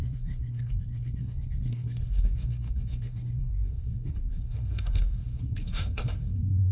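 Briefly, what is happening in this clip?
Paper money and a plastic binder envelope being handled.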